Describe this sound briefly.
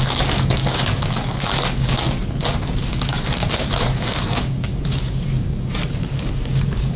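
Small plastic zip-lock bags of diamond painting drills crinkling as they are handled and packed into a larger bag.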